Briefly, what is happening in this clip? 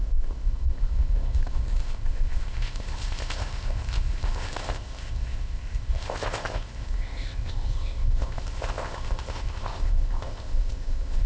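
Wind rumbling on the microphone and water lapping against a bass boat's hull, with scattered splashes as a hooked small largemouth bass thrashes at the surface.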